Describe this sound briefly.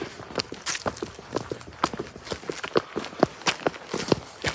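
Footsteps of a person walking at a steady pace on a concrete sidewalk.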